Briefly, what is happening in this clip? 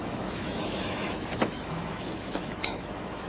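Steady background hiss.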